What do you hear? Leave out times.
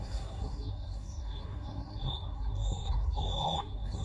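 Outdoor ambience with a low wind rumble on the microphone.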